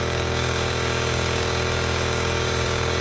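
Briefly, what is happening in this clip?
A tabletop compressor nebulizer running, its small piston compressor giving a constant mechanical hum with a buzzy edge that does not change in pitch or level.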